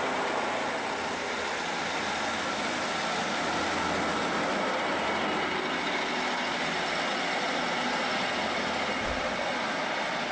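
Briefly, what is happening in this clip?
Class 156 diesel multiple unit pulling away from the platform, its underfloor diesel engines running steadily under power, with a hiss over the top.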